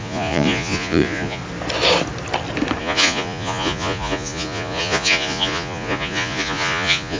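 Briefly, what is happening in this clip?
Close-miked eating of spicy adobo chicken feet: chewing and wet mouth and lip smacks, with sharp irregular clicks throughout.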